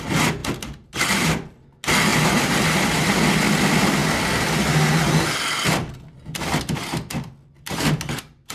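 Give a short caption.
DeWalt cordless drill driving a 4.5-inch hole saw through the wooden subfloor.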